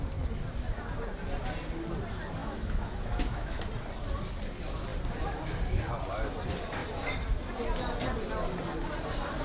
Banqiao Station, New Taipei City, Taiwan - Walking in the station hall
Walking in the station hall
Sony PCM D50+ Soundman OKM II
20 June 2012